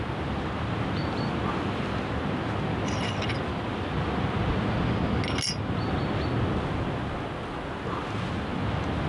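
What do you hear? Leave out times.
Steady outdoor background hiss while a grey squirrel is skinned by hand on a flat stone, with a few brief clicks and clinks of handling.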